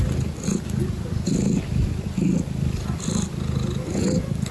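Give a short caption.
Tabby cat purring faintly.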